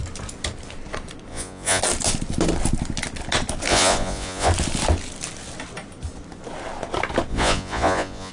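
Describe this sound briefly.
Plastic shrink wrap being torn and crumpled off a sealed trading-card box.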